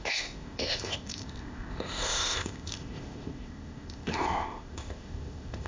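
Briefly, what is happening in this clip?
Metal fork clinking and scraping on the surface of an electric griddle as noodles and sloppy joe meat are gathered up, in sharp irregular clicks, with chewing in between.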